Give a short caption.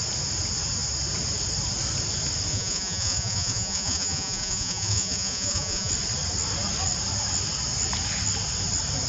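Steady, high-pitched chorus of forest insects, crickets or cicadas, shrilling without a break.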